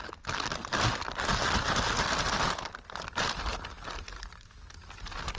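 Crumpled plastic bag crinkling and rustling as it is pulled open and shaken out by hand, loudest for the first half, then lighter scattered crackles.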